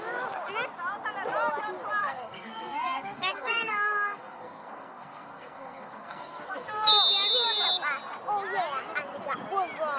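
Referee's whistle blown once, a single steady high blast about a second long, a little over six and a half seconds in, signalling the penalty kick to be taken. Spectators' voices call out before and after it.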